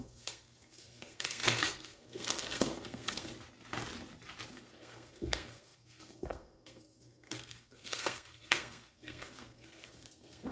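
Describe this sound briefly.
Blocks of Picsil gym chalk, plain and dyed, crushed and squeezed by bare hands: continual dry crunching and crumbling, with sharp snaps each time a block cracks apart.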